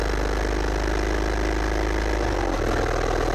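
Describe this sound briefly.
Yamaha SR400's air-cooled single-cylinder four-stroke engine running while the bike is ridden.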